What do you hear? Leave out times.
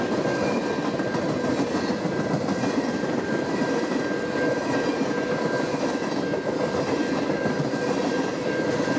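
Tank cars of a freight train rolling past, wheels clattering and rumbling steadily on the rails, with a constant high-pitched ring running through it.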